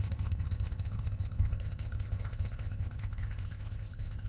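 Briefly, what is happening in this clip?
MerCruiser 383 Mag stroker V8 marine engine running on an engine stand, idling steadily.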